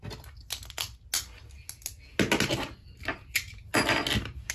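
Irregular clicks and clatter of hard plastic Beyblade parts being handled, with louder knocks about halfway through and again near the end.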